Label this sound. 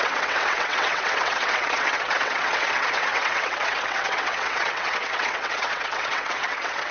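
audience applause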